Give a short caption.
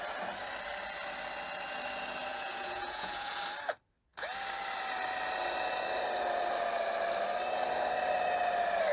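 Cordless drill spinning a wire wheel brush against a rusty rear brake drum, scrubbing off surface rust. The motor whine dips in pitch each time the brush is pressed harder onto the drum.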